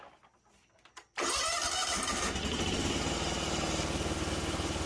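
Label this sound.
mower engine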